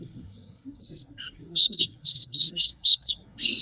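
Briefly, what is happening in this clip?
Oriental magpie-robin singing: quick runs of clear whistled notes and slurs with one harsh rasping note.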